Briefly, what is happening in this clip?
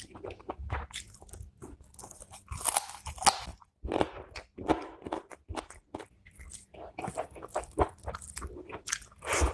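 Close-miked chewing of a man eating chicken roast and rice by hand, with crunchy bites coming at irregular intervals, several louder than the rest.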